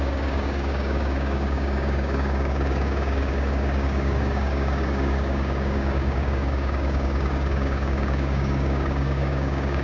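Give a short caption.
Helicopter with a three-bladed main rotor running steadily overhead while carrying a long line, its rotor beating at a constant low pulse over the turbine noise.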